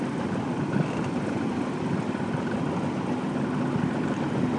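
Steady low rumble of a boat engine running, with the wash of water around it.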